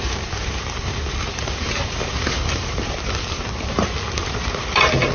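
Straw fire crackling and hissing under a wire grill rack of thick pork belly slices, with the fat sizzling in the flames. A louder pop stands out near the end.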